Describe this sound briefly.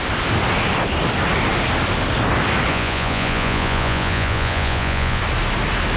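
Loud, steady wind noise on the skydiver's camera microphone.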